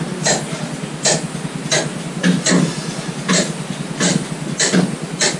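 A run of sharp clicks or knocks, roughly one every half to three-quarters of a second and slightly uneven, over a faint steady background.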